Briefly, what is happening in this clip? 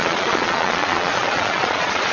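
Muddy flash-flood water sheeting across a paved road: a steady rushing hiss.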